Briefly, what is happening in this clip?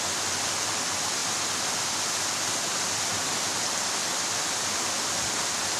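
Steady rushing of a small stream's white, turbulent water.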